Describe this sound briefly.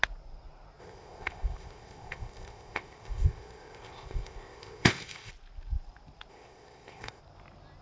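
A string of shotgun shots at varying distances across a dove field.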